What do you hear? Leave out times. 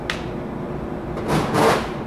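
Handling noises on a sheet-metal workbench as a screwdriver is picked up and an aluminium gas valve body is shifted into position.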